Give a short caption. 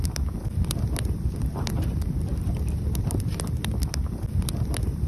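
Wood fire burning.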